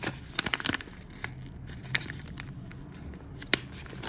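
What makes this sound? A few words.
plastic packaging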